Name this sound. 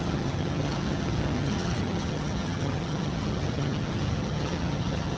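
freight train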